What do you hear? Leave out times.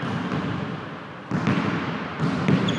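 Basketball dribbled and bounced on a hardwood gym floor, each bounce echoing in the large hall, with a few short sneaker squeaks.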